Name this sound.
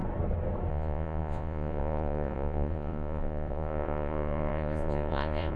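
crowd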